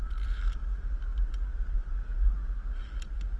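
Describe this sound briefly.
Steady wind rumble on the microphone as a climber moves along a treetop ropes course.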